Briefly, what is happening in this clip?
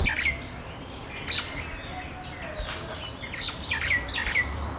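Street ambience of birds chirping, many short high chirps over a low steady hum of traffic.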